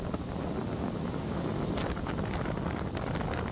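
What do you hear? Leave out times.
Wind rushing over the microphone of a moving vehicle, over a steady low rumble of road and engine.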